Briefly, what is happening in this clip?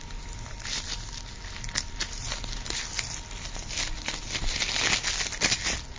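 Cellophane shrink wrap being torn off a CD case and crumpled in the hand.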